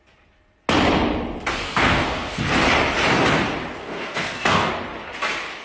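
Glass office partition panels being struck and shattering, with broken glass crashing onto the floor: a run of loud crashes beginning about half a second in, roughly one every half-second to a second.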